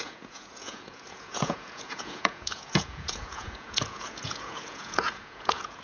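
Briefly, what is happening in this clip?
Close-up mouth sounds of someone chewing rice and chicken: many small wet clicks and crunches.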